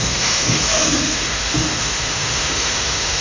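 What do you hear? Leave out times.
Tamarind water in a hot wok of shallots, garlic and chillies, sizzling and hissing.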